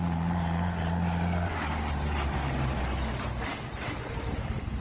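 Diesel tractor engine running steadily close by, its low hum dying away about three and a half seconds in, over the rumble of other tractors driving across the field.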